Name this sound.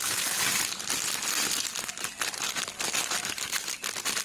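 plastic bag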